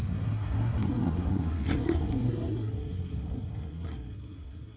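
A pack of heavy cruiser motorcycles rumbling along the road together, the sound fading away over the last couple of seconds.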